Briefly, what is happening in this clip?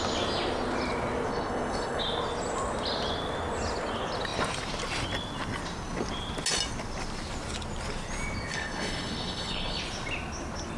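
Birds chirping over steady outdoor background noise, with a few sharp clinks of cutlery on ceramic plates.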